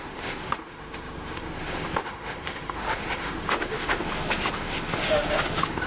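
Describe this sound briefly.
Courtside ambience at a clay-court tennis match between points: indistinct spectator chatter with scattered, irregular sharp knocks and a steady low hum.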